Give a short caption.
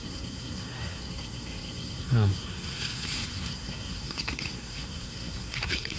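Insects calling steadily at dusk, a continuous high pulsing trill on two pitches.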